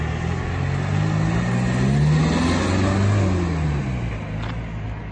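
GAZelle Next rescue van's engine as the van drives past. Its pitch rises as it speeds up, is loudest about one and a half to two and a half seconds in, then falls as it moves away.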